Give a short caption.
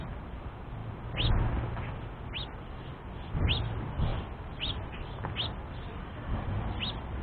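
House finch chirps, short falling calls repeated irregularly and often in pairs: a fledgling begging an adult male for food.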